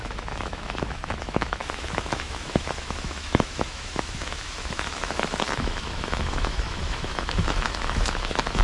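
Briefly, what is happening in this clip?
Steady rain, with many close drop hits on an umbrella overhead.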